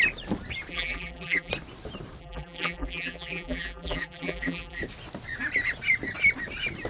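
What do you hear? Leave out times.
Ducklings and young ducks peeping in a dense chorus of short, high chirps.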